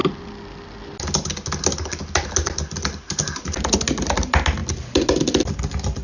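Typing on a low-profile Apple Magic Keyboard: after a single key click near the start, a fast, dense run of soft key clicks begins about a second in and carries on.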